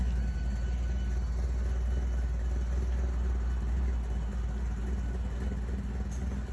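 Old hot rod coupe's engine running with a low, steady exhaust rumble as the car rolls slowly past.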